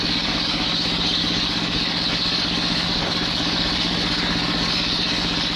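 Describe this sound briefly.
Stationary single-cylinder diesel engine running steadily, driving a table-mounted circular saw.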